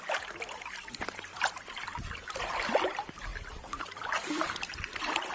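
Water splashing and lapping around a float tube on a pond, irregular and uneven.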